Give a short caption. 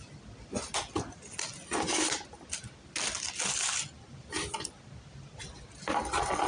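Hand-sewing an alice band onto a stiff moulded mesh fascinator base: irregular scratchy rustles and scrapes as the base and band are handled and thread is drawn through.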